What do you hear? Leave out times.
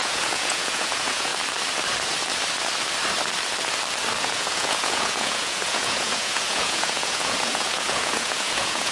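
A steady hiss throughout.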